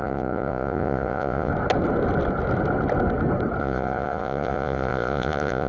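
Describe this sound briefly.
Mountain bike riding over a dry dirt and sand track, heard from the rider's action camera: steady tyre and wind noise with frequent sharp rattles and clicks from the bike over bumps.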